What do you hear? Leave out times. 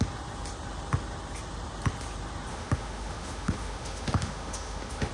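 A basketball being dribbled on a hard outdoor court.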